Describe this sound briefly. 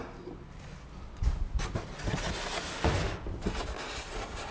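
Unpacking handling noise: scattered light knocks and clatter as carbon-fibre drone landing-gear booms are set down on a table, with rustling and scraping of parts being lifted out of a packing box between them.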